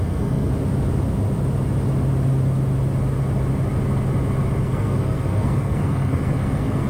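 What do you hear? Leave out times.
Piper Meridian's Pratt & Whitney PT6A turboprop engine and propeller running steadily at climb power, heard inside the cockpit as an even drone with a strong low hum.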